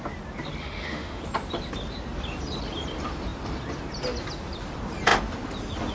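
Birds chirping over a low steady background rumble, with a few sharp clicks and knocks from front doors being shut and opened; the loudest knock comes about four and a half seconds in.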